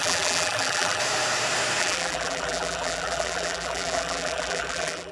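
Revlon Salon 360 Surround Styler hair dryer running: a loud, steady rush of air with a steady whine from the motor. About halfway through the sound steps a little quieter and lower, and it shuts off just before the end.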